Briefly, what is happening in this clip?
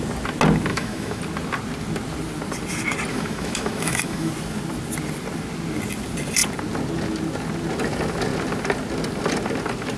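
Scattered raindrops tapping close to the microphone: irregular sharp ticks.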